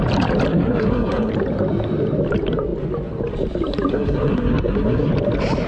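Air bubbling and gurgling underwater, heard close up: a continuous rush of bubbles with many small pops.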